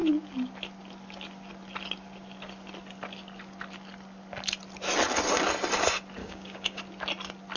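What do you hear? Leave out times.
Close-miked eating.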